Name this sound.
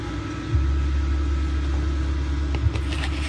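mechanical hum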